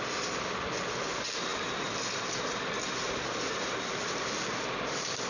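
A plastic packing sleeve rustling and crinkling as an electric guitar is pulled out of it, with sharper crinkles about one and a half seconds in and again near the end, over a steady background hiss.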